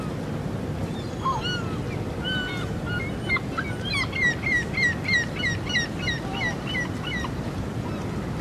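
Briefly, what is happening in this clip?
Birds calling.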